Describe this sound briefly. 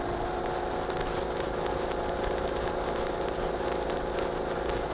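Ural Retro sidecar motorcycle's boxer-twin engine working hard at about 60 mph with a passenger in the sidecar, with wind and road noise.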